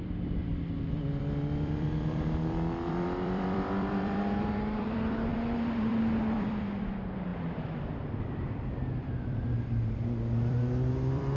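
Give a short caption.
Yamaha R1's inline-four engine running at speed, its pitch easing down and climbing back several times as the throttle is rolled off and reopened. Wind rushes over the microphone throughout.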